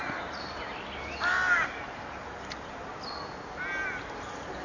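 A crow cawing twice, about two seconds apart, each call short and harsh.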